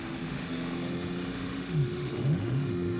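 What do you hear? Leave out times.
Several racing jetboat engines running hard, a steady layered engine drone.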